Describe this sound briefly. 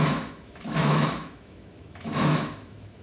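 Breville food processor pulsed in short bursts, its motor and blade chopping onions.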